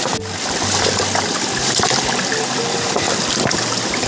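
Shallow stream water trickling steadily, with several sharp clacks of stones being shifted and knocked together by hand in the water.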